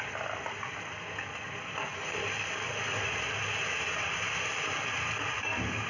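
Oil sizzling steadily in a kadhai where onions are frying, with a spoon stirring against the pan. A knock comes about one and a half seconds in, and after it the sizzle grows louder as the soaked chana dal goes into the hot oil.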